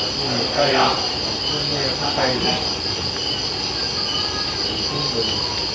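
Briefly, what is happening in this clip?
Crickets chirping.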